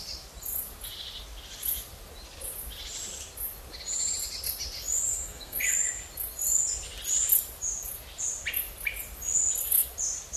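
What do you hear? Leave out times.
Several songbirds calling and singing over one another: a scatter of short, high chirps and trills.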